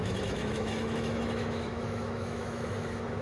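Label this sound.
fan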